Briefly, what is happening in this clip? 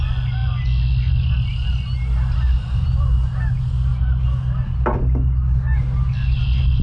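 Steady wind rumble on the microphone.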